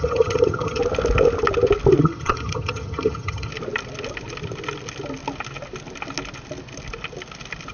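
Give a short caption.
Underwater ambience.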